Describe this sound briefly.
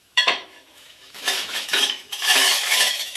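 A heavy steel reel cutting unit from a John Deere 2500 greens mower being handled and set down.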